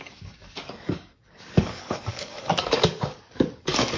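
Paper and craft items being handled and moved about on a tabletop: scattered light rustles, taps and clicks, busier near the end.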